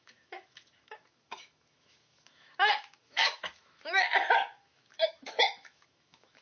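A boy coughing and gagging in a run of short, loud bursts from about three seconds in, a reaction to a foul-tasting grass-flavoured jelly bean; fainter short noises come before.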